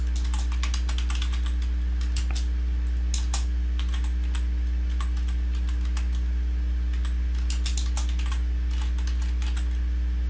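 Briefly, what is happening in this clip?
Computer keyboard being typed on in short irregular bursts of keystrokes with pauses between them, faint, over a steady low electrical hum.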